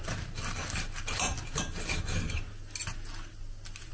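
Knife and fork cutting through a breaded fritter on a ceramic plate: the blade scrapes against the plate, with several sharp clinks of metal on china, the loudest about one and a half seconds in.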